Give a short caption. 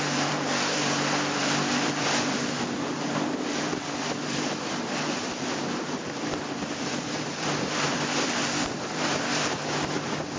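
A small boat's motor running steadily under way, a constant low drone, with wind rushing and buffeting over the microphone.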